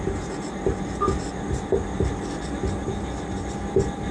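Marker writing on a whiteboard: the tip tapping and scraping against the board in short strokes, with sharper taps about two seconds in and near the end. A faint steady hum runs underneath.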